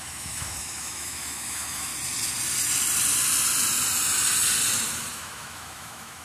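Heavy rain falling on grass and pavement, a steady hiss that swells to its loudest about halfway through and eases before the end.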